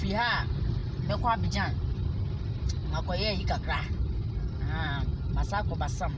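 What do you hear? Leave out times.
Steady low rumble of road and engine noise inside a moving car's cabin, with a person's voice speaking in short phrases over it.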